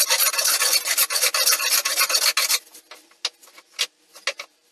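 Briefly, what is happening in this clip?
Wood being shaved by hand with a blade tool.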